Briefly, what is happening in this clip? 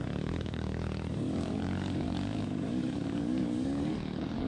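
Off-road trail motorcycle engine revving hard, its pitch rising and falling again and again with the throttle, with a few sharp knocks.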